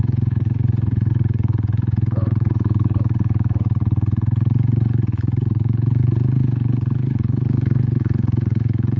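Motorcycle engine running steadily under way, a loud, even drone with a fast regular beat that holds the same pitch throughout.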